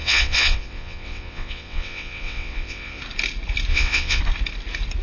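Quick, even footfalls and gear rattle of a player running, about five a second, stopping under a second in; after that come lighter, scattered steps and clicks, with low wind rumble on the microphone throughout.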